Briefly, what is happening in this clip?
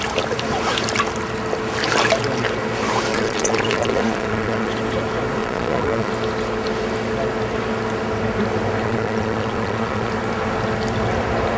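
River water splashing in irregular bursts through most of the stretch, over the steady sound of flowing water, while an angler wades and plays a hooked salmon.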